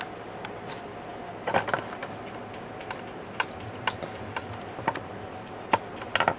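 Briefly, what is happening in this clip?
Scattered sharp clicks and taps, a few coming in quick clusters, over a faint steady room hum.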